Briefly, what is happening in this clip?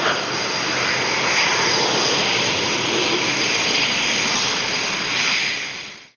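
AV-8B Harrier II's Rolls-Royce Pegasus turbofan whining.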